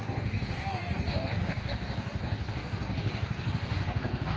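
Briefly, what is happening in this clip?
Street and market ambience: motorbike and car engines running past, with people talking.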